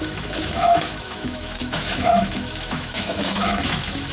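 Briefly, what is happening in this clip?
Fried rice with egg and sausage sizzling in a hot oiled wok while it is stir-fried, tossed and turned with a metal spatula. The spatula scrapes and clicks against the pan at irregular moments over the steady sizzle.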